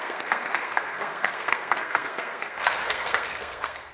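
A congregation applauding: many hands clapping together, dying away near the end.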